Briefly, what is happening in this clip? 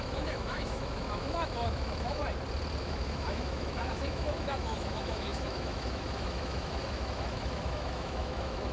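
Steady low rumble of diesel city buses idling close by, with people talking around them.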